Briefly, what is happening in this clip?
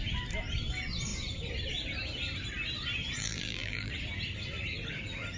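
Many caged green leafbirds (cocak hijau) singing at once, a dense, continuous chorus of overlapping high chirps and warbled phrases.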